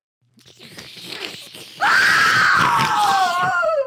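A long, loud scream that falls steadily in pitch, starting about halfway through, preceded by a rising rushing noise.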